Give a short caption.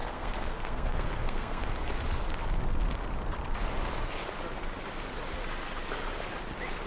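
Footsteps on a forest floor thinly covered with snow and needle litter, with a steady low rumble underneath.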